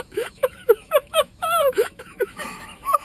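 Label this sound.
laughter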